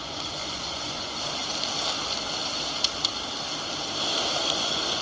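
Steady hissing background noise from a film soundtrack playing on a TV, with two faint clicks about three seconds in.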